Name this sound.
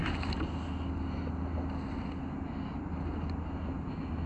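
boat engine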